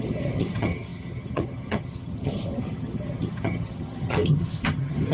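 Knife cutting a slab of jaggery brittle (chikki) on a wooden chopping board: scattered sharp clicks and taps, turning into a denser run of cracks and knocks about four seconds in.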